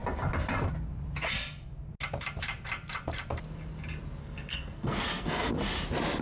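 Metal clanks and clicks of a rusty steel tow-hitch ball mount being slid into a car's receiver and pinned with a hitch pin and clip, with a quicker run of knocks near the end.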